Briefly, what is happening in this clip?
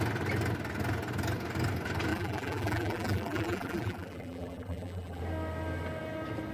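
Diesel engines of a JCB 3DX backhoe loader and a New Holland tractor running steadily at work.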